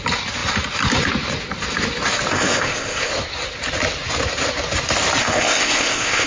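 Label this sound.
deer antlers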